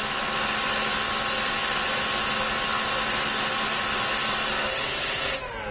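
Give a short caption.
FACIT N4000 paper tape punch punching out a copy of a tape.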